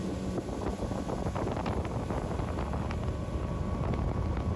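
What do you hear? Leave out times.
A boat's outboard motor running under heavy wind buffeting the microphone.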